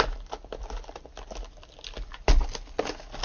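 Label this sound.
shrink-wrap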